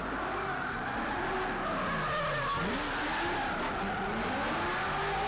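BMW E46 coupe drifting: the engine revs rise and fall again and again with the throttle while the rear tyres squeal as they spin and slide.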